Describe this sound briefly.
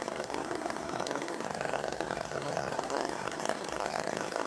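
Ohlsson & Rice 0.85 hp two-stroke engine running continuously.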